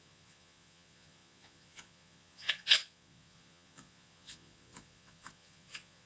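Makeup applicator tube tapping and clicking against a glass dish as the product is laid on in strokes: a few sharp clicks, the loudest a quick cluster about three seconds in, then a single click about every half second.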